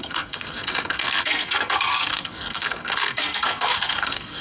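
Old 20-sen coins dropping into a CC6100 coin changer and clattering through its validator, a dense run of metallic clinks in several bursts with short gaps. The coins are fed in to calibrate the mechanism.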